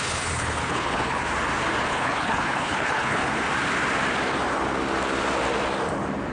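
A stream of race convoy cars driving past one after another, close by, with engine and tyre noise; the noise eases near the end as the last car goes by.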